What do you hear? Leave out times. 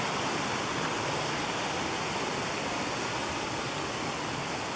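Steady rushing of a waterfall, an even continuous roar of falling water.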